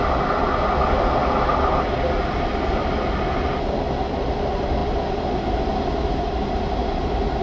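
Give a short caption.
Steady rush of air past the canopy of a Grob 103 glider in flight, with no engine.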